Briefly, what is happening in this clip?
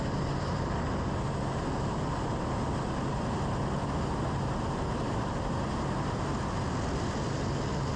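Aerobatic plane's piston engine and propeller running steadily in flight, under the rush of airflow over a wing-mounted camera.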